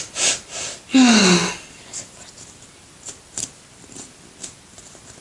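A child sniffs three quick times at a squishy toy held to the face, then lets out a voiced sigh that falls in pitch. A few faint light ticks follow.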